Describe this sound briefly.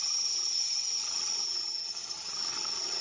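Metal lathe running and cutting an aluminium die-holder blank: a steady mechanical din of motor, gearing and tool on the work.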